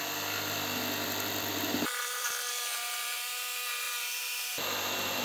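Electric jigsaw running and cutting through a pine board, a steady buzzing whine. About two seconds in the sound abruptly thins to a steadier, higher whine, and the fuller cutting sound returns near the end before it stops suddenly.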